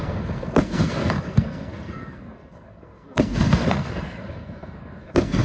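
Aerial firework shots bursting overhead: three sharp bangs about two and a half seconds apart, each trailing off over about a second. A smaller pop follows the third bang.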